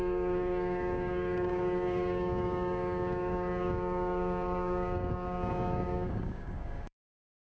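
Ship's horn on the Kho Shipping Lines passenger ferry M/V Masabate City sounding one long, steady, deep blast of about seven seconds, which then stops.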